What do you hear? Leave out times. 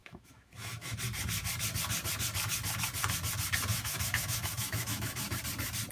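Abrasive paper rubbed by hand along a knife handle clamped in a vise, in fast, even back-and-forth strokes.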